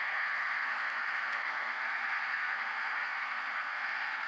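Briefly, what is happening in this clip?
A steady hiss with faint, indistinct voices talking in the background.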